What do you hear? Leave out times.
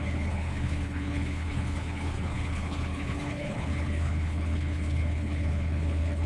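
A tractor's diesel engine runs steadily with a deep drone, heard from inside its cab.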